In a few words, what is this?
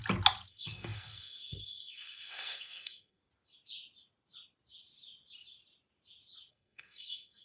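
paintbrush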